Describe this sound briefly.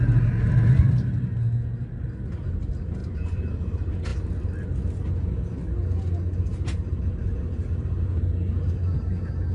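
Steady low engine and road rumble inside the cabin of a moving bus, with a few faint rattles and clicks.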